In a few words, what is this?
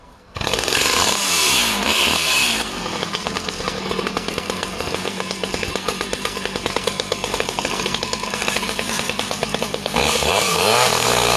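chainsaw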